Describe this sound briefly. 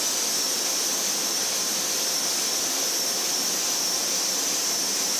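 Paper machine running in a mill: a loud, steady industrial din with a strong high-pitched hiss over it.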